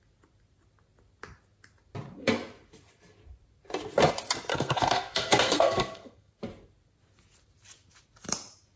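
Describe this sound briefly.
Close handling of slime-making supplies: a liquid lipstick being uncapped and small tools and containers knocking against a glass dish. It comes as scattered short clicks and taps, with a denser, louder run of them late on.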